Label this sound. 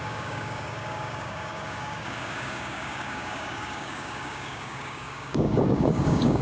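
tractor engine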